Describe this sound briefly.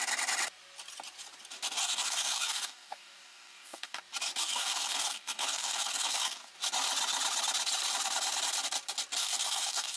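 Fret saw blade cutting thin 0.3 mm brass sheet, sped up so the strokes run together into a fast, rasping scratch, stopping briefly a few times.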